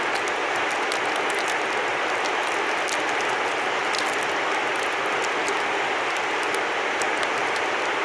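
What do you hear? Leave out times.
Steady rushing of a river, with scattered small, high ticks on top throughout.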